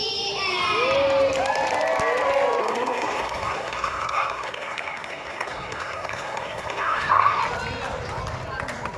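Audience applauding and cheering, with voices calling out over the clapping during the first half.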